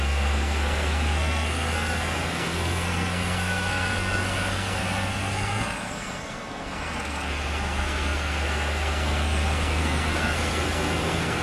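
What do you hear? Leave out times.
12-valve Cummins 5.9 L inline-six diesel pulling hard at full throttle through the gears, heard from inside the truck's cab. The sound breaks briefly at three gear changes, and in each gear the engine note climbs while a high turbo whistle rises and levels off.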